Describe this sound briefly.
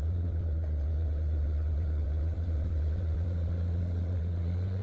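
Old 1970 Chevy C50 dump truck's engine running as it drives, heard from inside the cab.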